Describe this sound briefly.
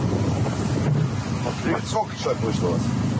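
Army cargo truck's engine running steadily, with wind buffeting the microphone and men's voices cutting in now and then.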